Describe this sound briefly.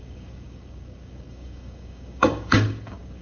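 Kitchenware being handled: scattered knocks and clicks of a spoon and food containers as food is dished out.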